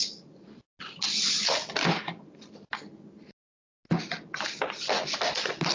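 Clicks, knocks and rustling close to the microphone: objects being handled at the desk. The sounds come in short scattered bursts at first, then a fast run of sharp clicks in the second half, which cuts off suddenly.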